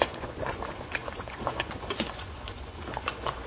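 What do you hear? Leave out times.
Salted water at a rolling boil in a metal pan of lasagna noodles, bubbling with a steady run of small pops and ticks.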